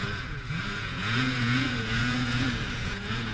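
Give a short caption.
Lynx Rave RE 850 E-TEC snowmobile's two-stroke twin-cylinder engine running low and steady.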